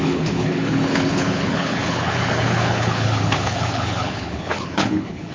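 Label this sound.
traffic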